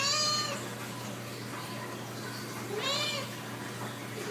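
Domestic cat meowing three times: a call at the start, another about three seconds in and a third near the end, each rising then falling in pitch. The owners take the meowing as the cat being upset.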